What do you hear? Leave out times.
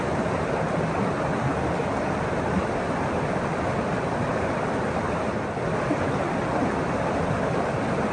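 Small rocky woodland creek running over stones: a steady rush of flowing water.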